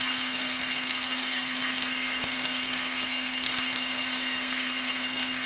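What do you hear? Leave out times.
Small plastic spoon stirring and scraping a damp, crumbly candy mixture in a thin plastic tray.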